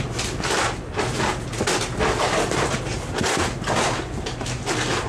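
Rustling swishes as a feather wand toy is waved and a Maine Coon kitten swats and pounces at it on the bedding, in uneven short bursts, loudest about half a second in and again past the middle.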